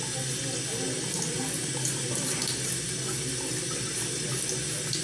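Bathroom sink tap left running in a steady stream, with a few faint ticks over it.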